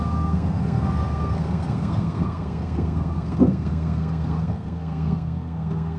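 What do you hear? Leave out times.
Bobcat T180 compact track loader working: its diesel engine runs steadily, rising and falling with load, while its backup alarm sounds in several runs of evenly spaced beeps.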